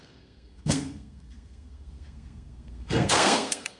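Two pistol shots in an indoor shooting range: a sharper, quieter crack about a second in, then a louder shot about three seconds in that rings briefly off the range walls.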